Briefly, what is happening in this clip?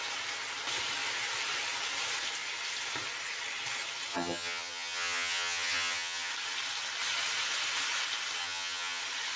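Cubes of beef liver frying in oil in a pan with onions and peppers, sizzling steadily and stirred with a wooden spatula.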